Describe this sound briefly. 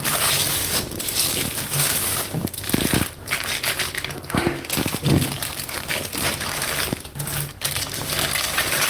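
Thin plastic bag sheet crinkling and rustling in quick, irregular bursts as hands roll a cashew-dough log back and forth inside it.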